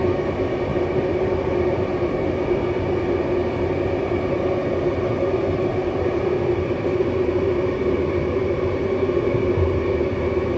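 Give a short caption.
Intercity passenger train running on the rails, heard from inside the last carriage: a steady rumble of wheels on track with a low hum.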